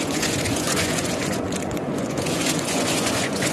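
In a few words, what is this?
plastic bag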